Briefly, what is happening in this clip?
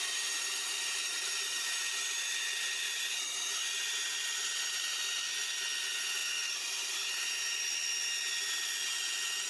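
RBS904 bandsaw blade cutting through a metal non-stick frying pan.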